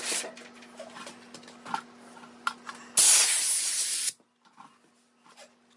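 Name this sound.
sandpaper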